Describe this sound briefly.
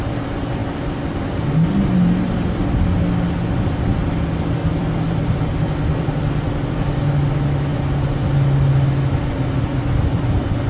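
Steady fan hum and low rumble.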